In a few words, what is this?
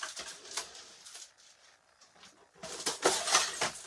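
handling noise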